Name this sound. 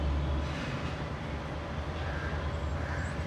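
traffic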